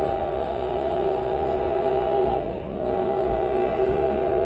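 Steam locomotive's chime whistle sounding long, steady blasts as a chord of several tones, with a short break about two and a half seconds in. Under it is the low rumble of the narrow-gauge train rolling.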